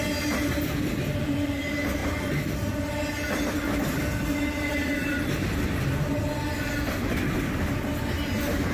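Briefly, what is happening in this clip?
Intermodal freight train's double-stack container cars rolling past at speed: a steady rumble of steel wheels on rail, with a rhythmic clickety-clack over the rail joints and brief ringing wheel squeals that come and go.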